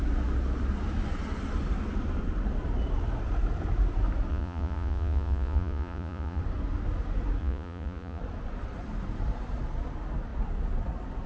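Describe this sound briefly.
City street traffic noise with a heavy, steady low rumble.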